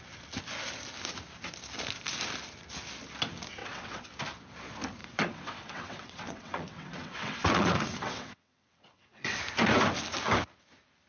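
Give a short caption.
Ash firewood rounds being pulled across a pickup bed and set onto a stack: wooden thunks and scraping.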